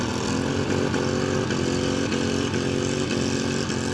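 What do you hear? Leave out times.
Sport-bike engines in a large group ride, heard from one of the bikes at speed.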